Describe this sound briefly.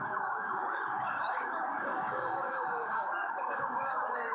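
Several emergency vehicle sirens sounding at once, overlapping in a fast rising-and-falling warble that goes on without a break.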